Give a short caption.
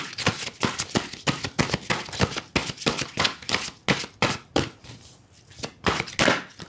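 A deck of oracle cards being shuffled by hand.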